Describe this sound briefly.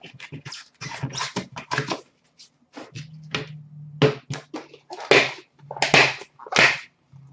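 Hands handling a metal trading-card tin and its cardboard shipping case on a glass counter.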